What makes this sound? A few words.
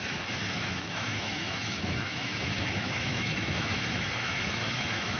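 motorcycles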